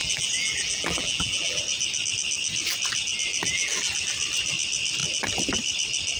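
Insects chirring in a steady, pulsing high drone, with a few short knocks as potatoes are picked up and dropped into a woven bamboo basket.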